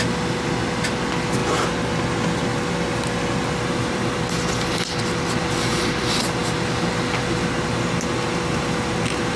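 Stryker SR-655 CB radio's receiver hissing steady static through its speaker, with a faint steady hum under it and occasional light clicks as the channel knob is handled.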